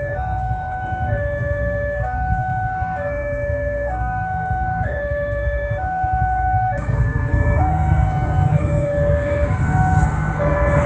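Railway level-crossing alarm sounding its two-tone warning, alternating between a higher and a lower tone about once a second. From about seven seconds in, the rumble and rail noise of an approaching CC 206 diesel locomotive build up under it, and it grows loudest with rail clatter near the end as the locomotive reaches the crossing.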